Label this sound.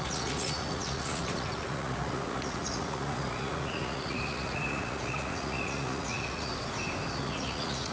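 birds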